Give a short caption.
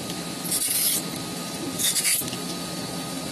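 Vegetable peeler blade drawn along a peeled cucumber, cutting long thin strips of flesh.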